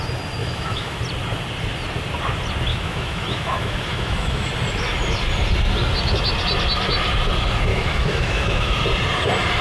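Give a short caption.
A steam train approaching.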